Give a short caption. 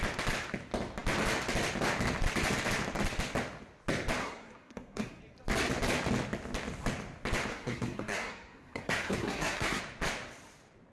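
A string of firecrackers going off in rapid succession, a dense run of sharp bangs.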